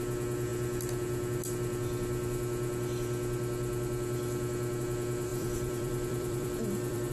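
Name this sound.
hum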